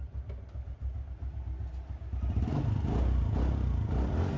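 2006 Honda Future Neo's 125 cc single-cylinder four-stroke engine running at idle, getting louder and fuller about halfway through. The seller judges it a solid, tight-sounding engine.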